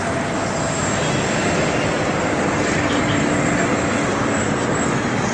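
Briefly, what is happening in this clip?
Radio-controlled speedboat's motor whining in the distance as the boat runs across the pond, its pitch shifting a little, under steady wind noise on the microphone.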